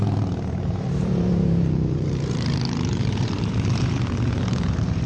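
Motorcycle engine running steadily at cruising speed, with wind noise rushing over the microphone.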